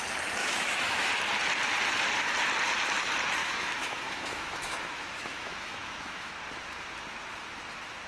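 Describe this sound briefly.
Road traffic on a wet, slushy street.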